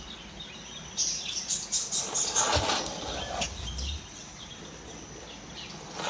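Domestic turkey toms in full strut making their low, deep drumming hum, a courtship display sound, for a couple of seconds from about one and a half seconds in, with a short thump near the middle.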